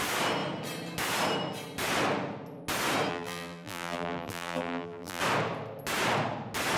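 Pistol shots fired at a steady pace, about nine in all, roughly one every second or less. Each shot rings on in the echo of a concrete indoor range.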